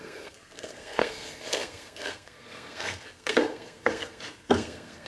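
Kitchen knife cutting through a stacked bread-roll burger, with scattered knocks and scrapes.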